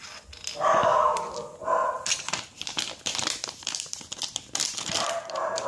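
A dog barks twice, about half a second in and again a second later, while the plastic Lego minifigure blind bag crinkles as it is handled.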